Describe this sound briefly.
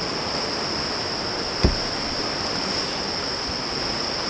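Rough whitewater rushing around a kayak, a steady hissing roar with a constant high-pitched whine over it. A few short thuds cut through it.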